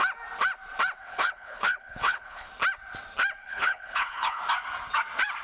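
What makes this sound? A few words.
dog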